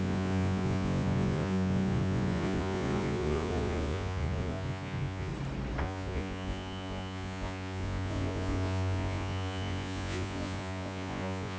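Indistinct voices over a steady rumble of road traffic, with a couple of short clicks.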